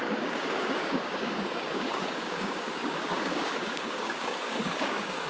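Creek water rushing over rocks, a steady, even rush that cuts off suddenly near the end.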